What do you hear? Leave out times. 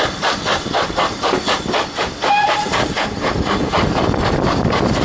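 GWR 0-6-0 pannier tank steam locomotive working a train, its exhaust going in a quick, even chuff with steam hiss, heard from a coach further back in the train.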